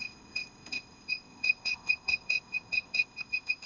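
KKmoon handheld pinpointer metal detector giving short, high-pitched beeps, about three a second at first and speeding up steadily to several a second as its tip closes in on a metal ring. The quickening beep rate is the detector signalling that the target is getting nearer.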